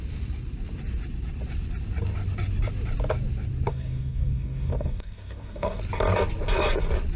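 Dogs panting close to the microphone as they run through long grass, over a low rumble of wind and handling. A faint low hum runs through the middle, and the panting grows loud and quick from about five and a half seconds in as the dogs reach the camera.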